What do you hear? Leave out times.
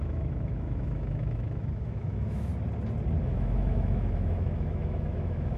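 Scania DC9 9.0-litre five-cylinder diesel of a Scania N94UB bus, heard from inside the cabin, pulling under load through its ZF Ecomat five-speed automatic gearbox.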